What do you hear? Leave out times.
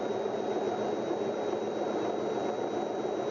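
Old top-loading washing machine running from a variac, its motor and spinning drum whirring steadily with a constant hum.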